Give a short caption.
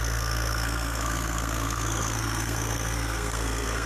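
John Deere 1025R compact tractor's three-cylinder diesel engine running steadily while the tractor drives and works its front loader.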